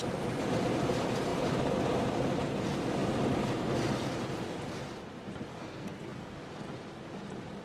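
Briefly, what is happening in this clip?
Tropical-storm wind gusting hard with rain, buffeting the microphone.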